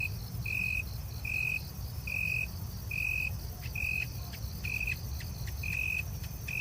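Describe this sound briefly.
Insects calling in a forest.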